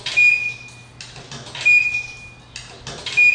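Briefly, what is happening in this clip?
Payphone being worked by hand.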